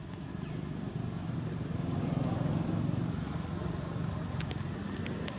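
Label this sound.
vehicle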